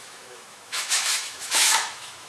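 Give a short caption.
Plastic packaging rustling and crinkling in a few short spells as a sharpening stone is unwrapped and handled.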